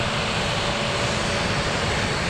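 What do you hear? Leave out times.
Airliner jet engines running steadily under a loud, even rush of noise, with wind buffeting the microphone.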